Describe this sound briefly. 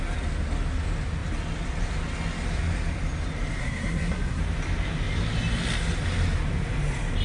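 Steady low rumble of road traffic and a car engine, heard from inside a stationary car.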